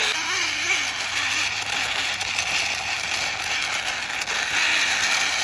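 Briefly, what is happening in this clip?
Plastic toy oil tanker truck pushed by hand over a rough, mossy surface: its plastic wheels and axles give a steady rattling, gear-like whirr as it rolls.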